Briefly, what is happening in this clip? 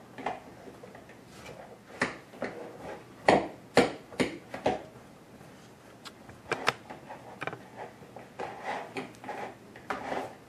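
A fork scraping the strands out of the rind of a boiled spaghetti squash: irregular scrapes and sharp clicks, with short pauses between strokes.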